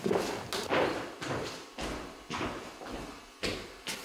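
Footsteps and scattered knocks of school desks and chairs as a student walks back to her seat; about six separate sharp knocks spread through the few seconds.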